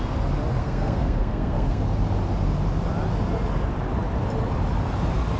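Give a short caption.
City street traffic: cars and a pickup truck driving slowly past, a steady low rumble of engines and tyres.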